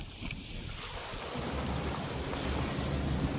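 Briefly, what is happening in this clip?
Rushing, churning water of a sailing yacht's wake alongside the hull, with wind on the microphone.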